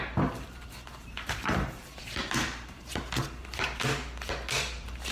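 Tarot deck being shuffled and handled: a run of sharp, irregular card clacks and taps, several a second.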